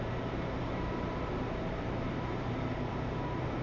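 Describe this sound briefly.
Ship's auxiliary diesel generator engines running, a loud steady engine-room drone with a strong deep hum and a few faint steady tones above it.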